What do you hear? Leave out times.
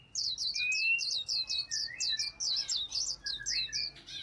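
Small songbirds calling.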